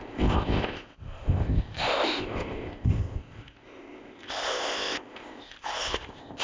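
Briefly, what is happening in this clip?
Clumps of bait thrown by hand into shallow dam water, splashing several times.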